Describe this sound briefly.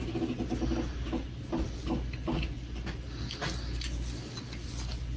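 Plastic phone tripod mount being handled in nitrile-gloved hands.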